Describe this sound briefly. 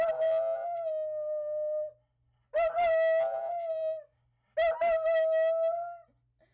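A puggle and a woman howling together.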